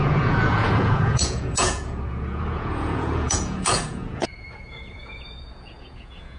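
Hammer tapping a steel centre punch against a stainless-steel spoon lure blank on a bench vise, marking it before drilling: five sharp metallic strikes in two quick pairs and then a single one, the last leaving a brief high ring. A steady low background noise stops about four and a half seconds in.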